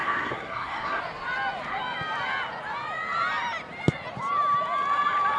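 Players and spectators shouting and calling across a soccer pitch, many high voices overlapping. About three and a half seconds in there is one sharp thud of a ball being kicked clear, followed by a single long held call.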